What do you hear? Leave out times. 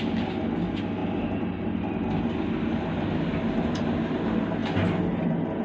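Elevator car running between floors: a steady low mechanical hum and rumble, with a few light clicks and rattles.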